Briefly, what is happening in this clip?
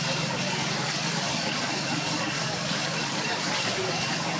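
Steady outdoor background ambience: an indistinct murmur of distant voices over a constant low engine-like hum.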